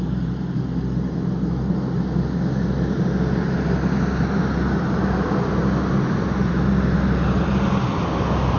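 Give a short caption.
Steady low engine hum of a motor vehicle running.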